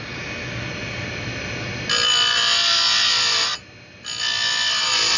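Oregon bench chain grinder's motor switched on and running up to speed, then its grinding wheel is driven hard into a saw chain's cutter tooth twice, each pass a loud grinding rasp of about a second and a half. The tooth is being fed in too fast, the impatient way that overheats it.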